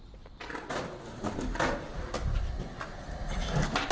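Skateboard wheels rolling on concrete, then about four seconds in a few sharp clacks as the board's tail and wheels strike the ground during a trick attempt on a ledge.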